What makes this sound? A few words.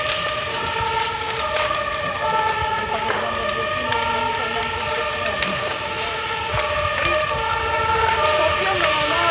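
siren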